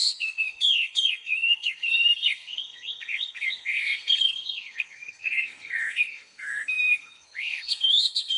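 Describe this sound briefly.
A hwamei singing a long run of loud, varied whistled and warbled phrases.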